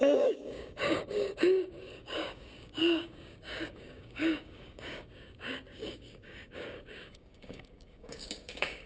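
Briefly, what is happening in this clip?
A person panting hard.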